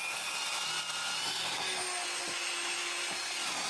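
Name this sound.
drill press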